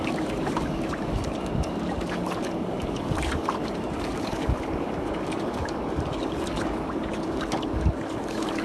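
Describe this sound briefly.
Water rushing, trickling and splashing along the hull of a 2.4mR sailboat under way.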